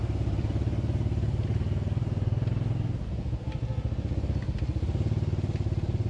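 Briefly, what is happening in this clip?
Motorbike engine running steadily close by, with a fast, even pulse; a few faint ticks sound over it.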